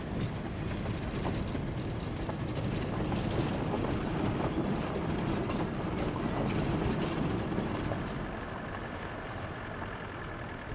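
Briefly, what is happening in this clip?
Vehicle driving over a rough dirt track, heard from inside the cabin.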